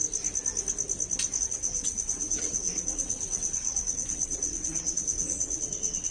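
Insects chirring in a steady, high-pitched, rapidly pulsing trill, with a few faint light clicks.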